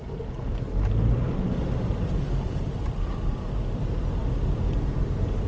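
A car's engine and road noise heard from inside the cabin while driving, a low steady rumble that grows a little louder about half a second in.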